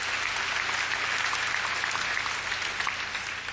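Audience applauding, many hands clapping together, slowly dying down near the end.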